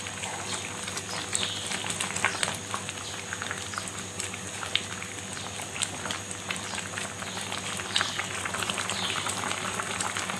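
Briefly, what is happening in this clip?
Miswa noodle soup boiling in an aluminium wok.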